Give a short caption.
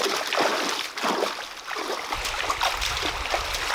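Footsteps splashing and sloshing through a shallow stream, with the water trickling around them.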